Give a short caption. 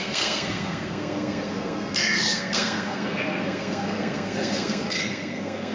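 Baseball bat striking pitched balls in an indoor batting cage.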